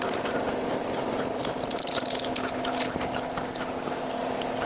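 A steady low hum with a few faint clicks as pine boards are handled, and a short scratchy rustle about two seconds in.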